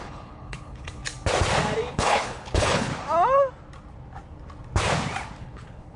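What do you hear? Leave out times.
Gunfire from a pistol and an AR-style rifle in a shooting drill: single shots and quick strings of shots at irregular spacing.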